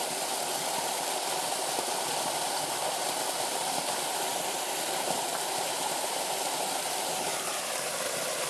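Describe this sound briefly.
Small waterfall spilling into a shallow pool: a steady rush and splash of falling water.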